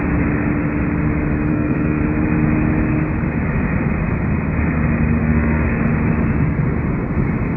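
Steady road and engine noise inside a car's cabin while it cruises along a highway: tyre rumble on asphalt with a low engine hum.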